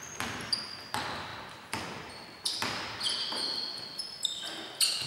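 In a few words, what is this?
basketball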